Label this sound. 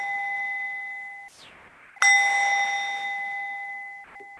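bell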